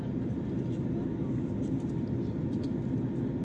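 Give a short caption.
Airliner cabin noise during descent for landing: a steady low rumble of engines and airflow heard from inside the cabin.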